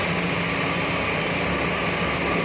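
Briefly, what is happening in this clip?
Steady background hum of the room.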